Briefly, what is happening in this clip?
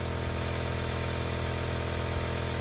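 Piston-compressor nebulizer running steadily: an unchanging, close-miked electric motor buzz with no breaks or changes in pitch.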